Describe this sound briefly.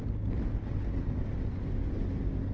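Honda Crosstourer's V4 engine running steadily at cruising speed, with heavy wind noise on the microphone.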